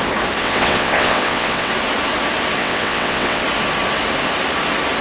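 Steady hiss and hum inside a stationary Sydney Trains K-set electric multiple unit carriage: its onboard air-conditioning and equipment running. A brief high hiss and a couple of clicks come in the first second or so.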